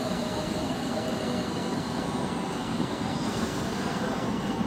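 ČD class 754 'Nurek' diesel-electric locomotive running while standing at the platform with its passenger train: a steady, continuous low rumble with a few faint steady tones above it.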